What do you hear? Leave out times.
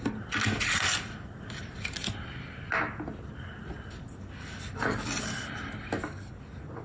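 Small metal hand tools clicking, tapping and scraping against a circuit board and workbench during hand soldering of a small component. The sounds come in scattered clusters, with a sharp tick as the loudest.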